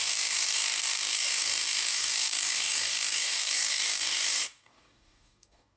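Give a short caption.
Cordless power driver spinning a socket on an engine's valve cover bolt, backing the bolt out with a steady rattling whir.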